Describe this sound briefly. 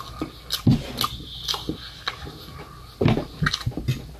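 Chewing a mouthful of rice and chicken, with scattered wet mouth clicks, and a metal fork knocking and scraping against a metal bowl.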